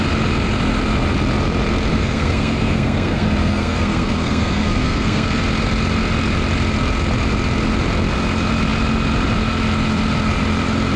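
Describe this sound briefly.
Quarter midget race car's small single-cylinder engine running at a steady, unchanging speed, heard close up from onboard the car, with other quarter midgets running just ahead.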